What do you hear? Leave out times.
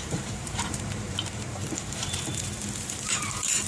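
A thin metal spoon clicking and scraping against a nonstick paddu (appe) pan as ragi paddu are turned over in their cups, with light sizzling of the frying batter over a steady low hum.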